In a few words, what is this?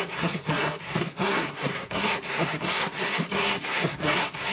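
hand saw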